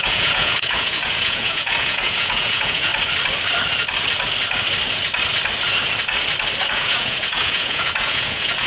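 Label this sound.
stationary engine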